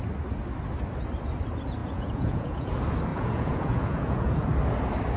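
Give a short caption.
Steady outdoor street noise.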